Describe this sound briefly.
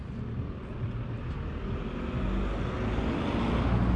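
A car driving past on the street.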